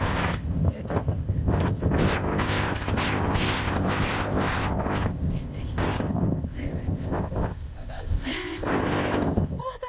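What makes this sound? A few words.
wind noise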